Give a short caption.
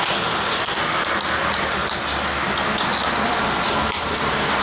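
Irregular sharp metal clicks and clinks of hand tools and parts being handled at a scooter's underside.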